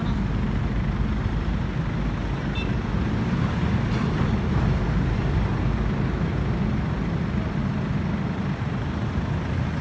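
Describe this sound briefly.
Hyundai New Mighty N250 dump truck's D4CB four-cylinder diesel engine running steadily, with a faint steady whine.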